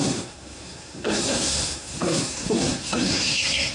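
A whiteboard eraser wiping the board in repeated rubbing strokes. Near the end a bird gives a few quick, falling chirps.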